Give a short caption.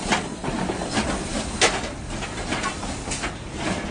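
Narrow-gauge 2-8-2 steam locomotive working at low speed.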